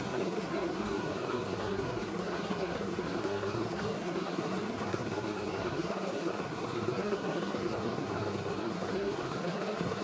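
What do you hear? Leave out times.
A heritage BRCW-built diesel locomotive with a Sulzer engine, idling steadily while stationary.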